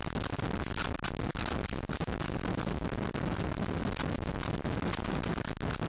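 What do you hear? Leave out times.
Steady, loud rush of wind over a motorcycle-mounted camera's microphone at road speed, mixed with tyre noise on a wet road, with a constant crackle of small hits on the microphone.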